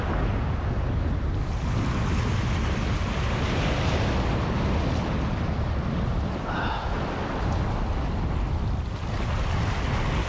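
Sea waves surging and washing over a shallow rocky reef, swelling and easing every few seconds, with heavy wind rumble on the microphone.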